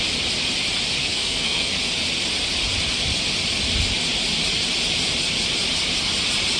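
Steady high-pitched drone of a summer cicada chorus, with a low rumble of wind on the microphone underneath.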